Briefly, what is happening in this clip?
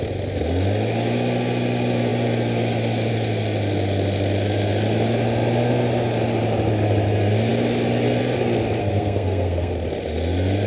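Snowmobile engine running under way through snow, its pitch rising and falling with the throttle.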